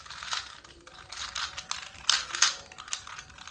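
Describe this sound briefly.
Plastic 4×4 Rubik's cube being turned by hand: quick runs of clicking and clacking as the layers snap round, in bursts with short pauses between move sequences.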